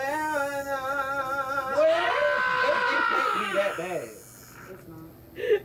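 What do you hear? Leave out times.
A man singing in a loud voice, holding long wavering notes.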